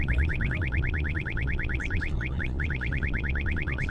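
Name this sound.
radar detector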